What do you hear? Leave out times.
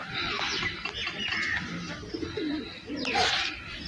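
Domestic pigeons cooing faintly, soft low calls repeated throughout.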